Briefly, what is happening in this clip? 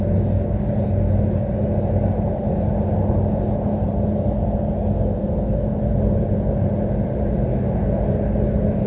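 Industrial machinery at a casting plant running with a steady engine-like roar: a low rumble with several steady humming tones on top, which the resident takes for the sound of failing equipment.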